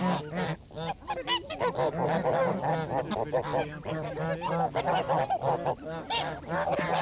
Ottignies-Louvain-la-Neuve, Belgique - Starved geese
Because of heat wave, geese are famished. Birds are herbivorous, the grass is completely yellow and burned. A lady is giving grass pellets. It makes birds becoming completely crazy. I specify that a bird is taking a dump on a microphone on 2:50 mn !